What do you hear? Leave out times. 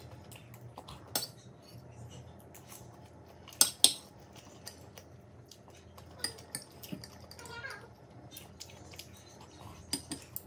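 A metal spoon and chopsticks clinking and scraping against a ceramic plate and bowl while eating: scattered sharp clinks.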